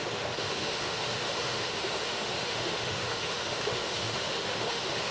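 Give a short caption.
A small, partly ice-covered brook splashing and burbling steadily over rocks.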